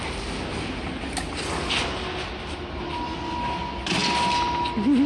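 An old leather couch being tipped over onto concrete, with a thump about three and a half seconds in, over a steady background rumble. A steady high tone sounds for about two seconds around the same time.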